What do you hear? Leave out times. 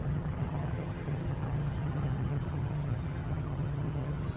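Busy city street traffic: a steady, dense mix of motorbike and car engines and tyres passing, with a few short high beeps in between.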